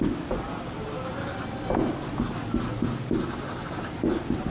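Marker pen writing on a whiteboard: short scratchy strokes with light taps of the tip against the board.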